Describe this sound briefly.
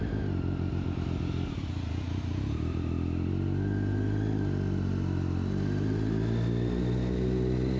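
Triumph sport motorcycle engine heard from the rider's seat under way.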